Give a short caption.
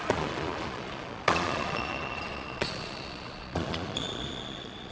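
Badminton rackets hitting a shuttlecock in a fast doubles rally.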